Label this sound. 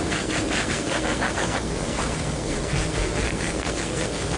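knife cutting bread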